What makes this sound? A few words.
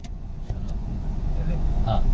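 car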